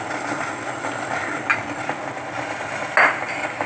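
Water boiling in a steel pot with black tea powder just stirred in, bubbling steadily. Two sharp clinks of a spoon against the pot, about a second and a half apart, the second louder.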